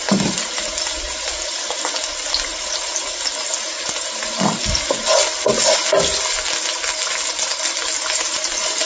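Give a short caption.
Onions and ginger sizzling in oil in a nonstick wok, stirred with a wooden spatula that scrapes and knocks against the pan now and then.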